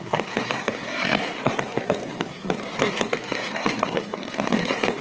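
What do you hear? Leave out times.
Fireworks crackling and popping: a dense, unbroken run of sharp reports with louder bangs throughout.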